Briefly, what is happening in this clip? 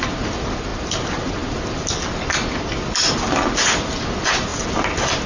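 Corn on the cob being bitten and chewed: the kernels crunch and pop in short, irregular clicks.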